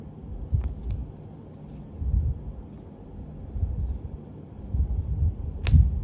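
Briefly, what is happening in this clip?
Thin plastic protective film crinkling and crackling as it is peeled off an AirPods Pro charging case.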